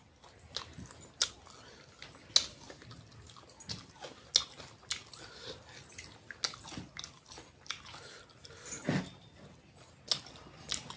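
A person chewing and biting into fried chicken lollipop, eaten by hand, with many short, sharp clicks at irregular intervals.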